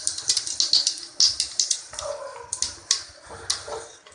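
Cumin seeds crackling in hot oil in a pressure cooker: sharp, irregular pops, several a second. This is the jeera tempering spluttering as the seeds fry.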